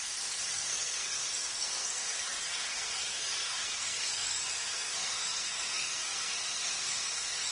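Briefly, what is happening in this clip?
Weidner dry steam cleaner lance blasting a steady jet of steam onto a forklift's wheels.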